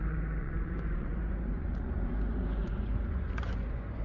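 A motor running steadily with a low rumble, with a few faint clicks over it.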